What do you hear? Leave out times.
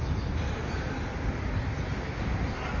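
Steady street traffic noise: a low rumble of passing vehicles.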